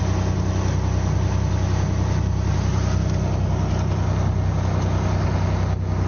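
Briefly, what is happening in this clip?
A 1960 Cessna 210's six-cylinder Continental piston engine and propeller, running steadily at low taxi power as a constant low drone, heard from inside the cabin.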